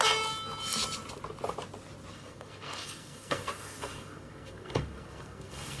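A few scattered clicks and knocks of objects being handled, the first followed by a short metallic ringing clink.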